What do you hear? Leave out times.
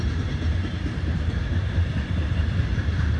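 Intermodal freight train of pocket wagons loaded with lorry semitrailers rolling steadily past, its wheels on the rails making a constant low rumble.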